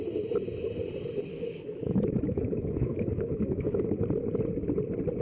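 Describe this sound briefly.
Scuba diver breathing through a regulator underwater.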